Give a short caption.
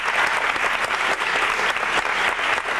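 Concert audience applauding.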